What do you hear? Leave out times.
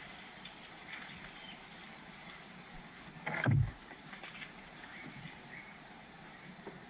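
A few short knocks and thumps against a wooden boat hull as fishing gear and the catch are handled.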